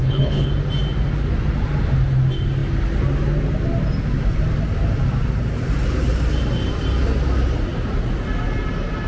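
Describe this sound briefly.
City street traffic.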